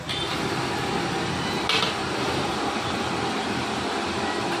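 Steady roar of the gas burner under a steel wok of fried rice, with a metal spatula scraping and clinking against the wok near the start and again about two seconds in.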